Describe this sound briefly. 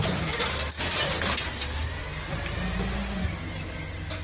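CNG-powered Amrep automated side-loader garbage truck emptying recycling carts: the engine runs steadily while the hydraulic arm whines up and down several times, with sharp bangs as the carts are tipped and set down.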